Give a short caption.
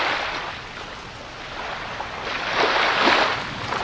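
Small waves washing in on a beach.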